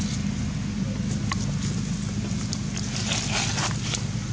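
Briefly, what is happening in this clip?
A steady low motor drone, engine-like, runs throughout.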